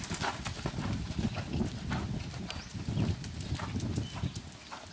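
A horse's hooves thudding on sand arena footing at the canter, growing a little fainter near the end.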